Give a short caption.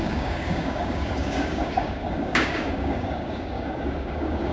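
London Underground S7 Stock train pulling out and running away down the line, its rumble and wheel noise fading as it goes.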